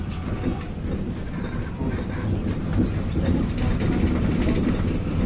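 Moving tram heard from inside the passenger car: a steady low rumble from wheels on rails, with scattered small clicks and rattles.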